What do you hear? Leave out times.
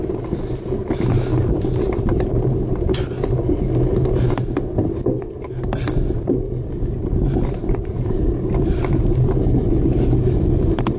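Mountain bike being ridden on a dirt trail: a steady rumble of tyres and air with frequent sharp clicks and knocks from the bike over bumps.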